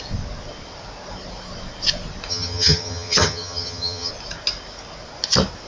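Playing cards handled by hand, giving short sharp card snaps: two close together about three seconds in, one more about two seconds later, and a few fainter clicks between.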